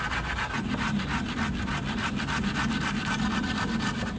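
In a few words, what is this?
knife scraping wood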